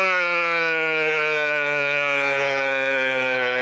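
Spanish-language TV commentator's long, drawn-out shout of "gol" for a penalty kick just converted. It is one held note that slides slowly down in pitch.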